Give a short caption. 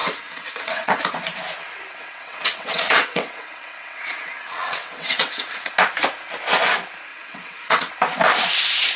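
Double-sided score tape being pulled off its roll and pressed along the edge of cardstock, along with paper being handled.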